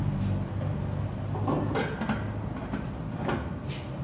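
Kitchen handling clatter: several separate knocks and clicks of utensils and cookware being moved, the busiest cluster about two seconds in, over a steady low hum.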